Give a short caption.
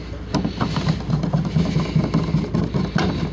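Screwdriver driving the center screw of an outlet cover plate: scattered small clicks and scrapes of the tool and plate.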